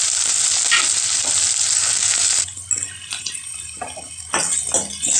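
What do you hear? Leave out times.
Chopped onions frying in hot ghee in a kadhai, stirred with a steel spoon.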